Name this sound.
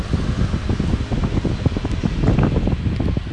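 wind noise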